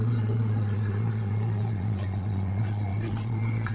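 A steady low mechanical hum, with a few faint footsteps on a paved sidewalk.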